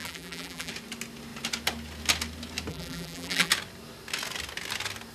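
Plastic CD jewel cases clicking and clattering against each other in a wire CD tower as they are thumbed through and pulled out, in irregular small clicks with a quick cluster about three and a half seconds in.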